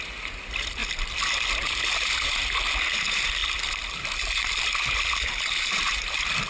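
Seawater sloshing and splashing around a GoPro camera at the surface, small waves lapping over its housing with a low rumble underneath.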